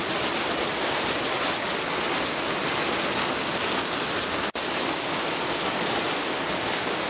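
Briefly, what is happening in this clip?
Steady, even rainfall.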